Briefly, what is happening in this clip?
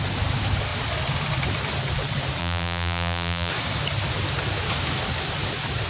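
Steady rushing hiss of running river water.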